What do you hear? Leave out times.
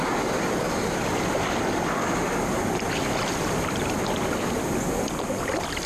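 Kayak paddling through a calm creek.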